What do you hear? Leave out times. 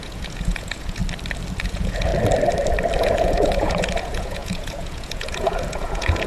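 Underwater water noise from a camera held just below the surface: a muffled sloshing and rushing of water with many scattered sharp clicks and crackles.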